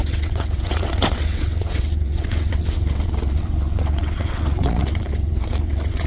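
Delivery truck's engine idling steadily, with scraping and rustling as sacks of pet food are handled at the open cargo box. There is a sharp knock about a second in and a louder one near the end.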